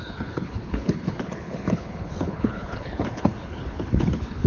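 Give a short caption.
Irregular low rumbling with scattered knocks from a Riblet fixed-grip chairlift chair riding downhill on the haul rope, mixed with wind on the microphone. A couple of faint, short, high calls come through over it.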